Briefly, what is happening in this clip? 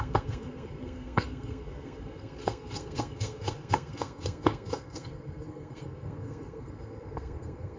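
Chef's knife chopping and mincing fresh ginger on a plastic cutting board: irregular sharp taps, sometimes in quick runs of several strokes.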